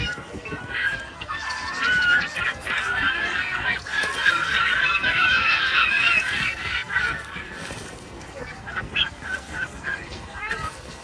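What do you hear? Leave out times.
A flock of mallard ducks calling excitedly, many overlapping calls with short lulls, while the drakes scuffle on the water.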